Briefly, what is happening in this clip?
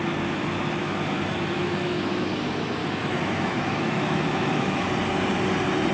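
Heavy diesel engines of a tractor and a logging truck running hard under load while pulling through mud.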